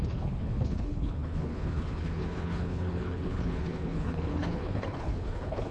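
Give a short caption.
Jeep Wranglers driving a dirt trail: steady engine and tyre rumble.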